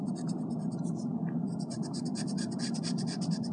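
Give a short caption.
Pencil scratching on drawing paper in quick, short, evenly repeated strokes while shading a gradient.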